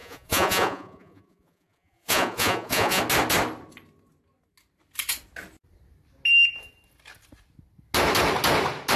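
Pistol shots fired in quick strings: a pair, then a fast run of about six, then a couple more. A short high beep from a shot timer comes about two-thirds of the way through, then a final longer string of rapid shots.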